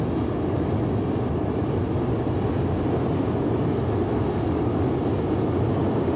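Space Shuttle Main Engine firing steadily during a static test: a continuous, even, deep rushing noise with no breaks.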